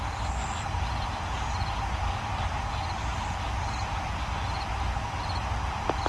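Steady outdoor background noise with a low rumble, overlaid by faint high chirps that repeat every second or so, and two light clicks near the end.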